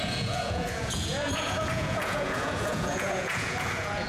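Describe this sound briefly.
Sounds of a basketball game in play in a gym: a ball being dribbled on a hardwood court and players' voices calling out, echoing in the hall.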